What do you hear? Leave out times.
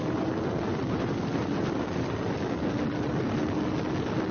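Kawasaki Ninja 400's parallel-twin engine running hard at speed, heard under heavy wind rush on the microphone.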